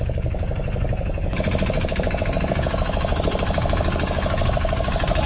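Fishing boat's engine running with a fast, even pulsing beat. The tone turns abruptly brighter about one and a half seconds in.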